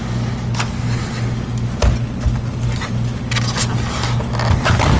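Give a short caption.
Plastic laptop case being handled and turned over, a few sharp clicks and knocks.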